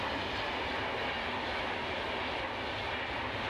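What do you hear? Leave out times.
An express train of LHB passenger coaches approaches and passes close by at speed.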